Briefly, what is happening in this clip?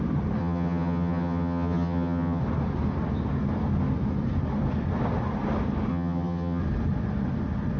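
London Underground 1996 Tube stock train running at speed, with a steady wheel-and-rail rumble and a few sharp knocks over the rails.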